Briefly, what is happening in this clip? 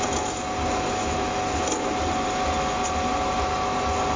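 Sieg C3 7x14 mini lathe running with a steady motor whine while a vertically held high-speed steel tangential tool turns an acrylic test piece.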